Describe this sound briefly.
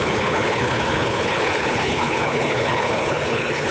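Gas burner torch flame burning steadily against a cattle head, singeing off the hair and scorching the skin.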